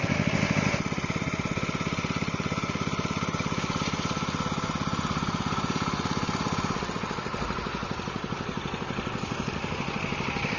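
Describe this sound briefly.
Small engine-driven water pump running steadily with a fast, even chugging beat, drawing water out of the pond through its green lay-flat hose.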